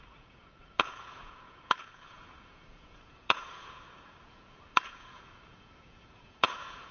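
Multi-shot firework tube firing shots one after another: five sharp pops about one to one and a half seconds apart, most followed by a short fading hiss.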